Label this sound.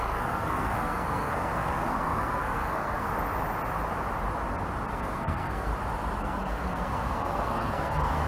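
road traffic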